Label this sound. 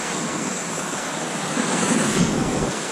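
sea waves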